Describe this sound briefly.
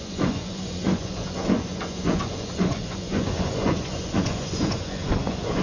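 Cab of GWR Castle-class 4-6-0 steam locomotive 5029 Nunney Castle on the move.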